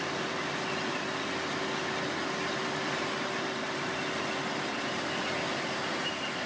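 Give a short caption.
Plasser & Theurer PM 1000 URM track formation rehabilitation machine at work: a continuous dense machinery drone with a constant hum. The mix shifts in loudness and tone a few times along the way.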